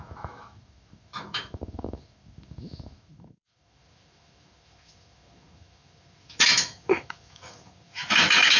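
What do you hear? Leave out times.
Metal clattering and scraping from aluminium-profile frame parts and a linear bearing block on its rod being handled, in short uneven bursts.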